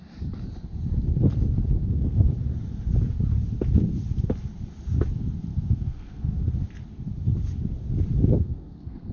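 Wind buffeting a camera microphone as a low, uneven rumble, with irregular footsteps on concrete.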